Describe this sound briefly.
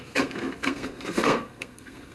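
Plastic clicks, knocks and short scrapes from the HP DeskJet 2130's scanner unit housing as its snap latches are released and the unit is worked loose from the printer body.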